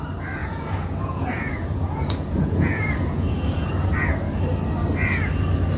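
A crow cawing repeatedly, short harsh calls about once a second, over a steady low hum.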